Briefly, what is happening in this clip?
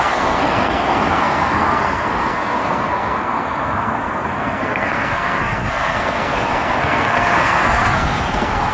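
Road traffic.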